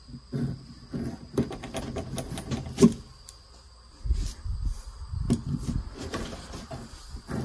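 Handling sounds of a metal fitting being turned by hand in a hole in a wooden block: irregular scraping, rubbing and clicks, with one sharp click about three seconds in and low rumbling knocks a little later.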